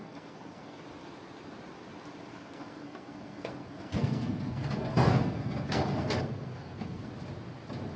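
A white sheet-metal shelf panel is slid into a steel locker compartment: a loud scraping clatter starts about halfway through, with three sharp metal knocks as it is pushed into place. A steady hiss runs underneath before it.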